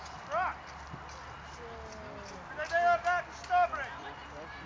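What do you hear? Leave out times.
A horse ridden down a jousting lane, with faint hoofbeats.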